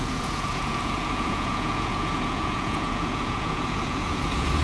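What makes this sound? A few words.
fire truck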